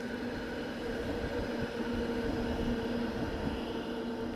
Sound effects > Vehicles
Tram 2025-11-02 klo 13.27.55
Sound recording of a tram passing by. Recording done in Hervanta, Finland near the tram line. Sound recorded with OnePlus 13 phone. Sound was recorded to be used as data for a binary sound classifier (classifying between a tram and a car).
Finland, Public-transport, Tram